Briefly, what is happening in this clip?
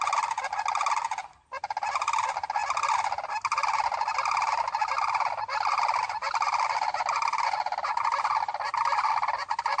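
A flock of common cranes calling: many overlapping calls repeated without pause in a dense chorus.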